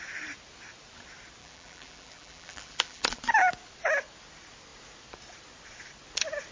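Sleeping pit bull puppy chirping in its sleep: a few short, high squeaks with wavering pitch, two close together around the middle and a shorter one later.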